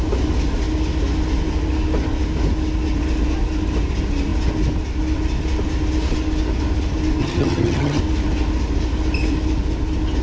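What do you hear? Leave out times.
Locomotive running at a steady speed along the track: a constant low rumble with a steady hum, and the wheels clicking over the rails.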